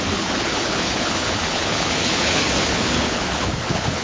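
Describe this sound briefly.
Thunderstorm.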